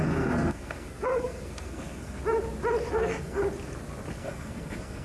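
A dog barking, about six short barks, mostly bunched in the middle, over a quiet outdoor background. Before them, a louder jumble of sound cuts off abruptly under a second in.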